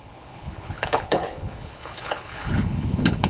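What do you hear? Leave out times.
Cordless drill with an 8 mm socket running in two longer bursts to back out bolts, with sharp metal clicks and clatter in between.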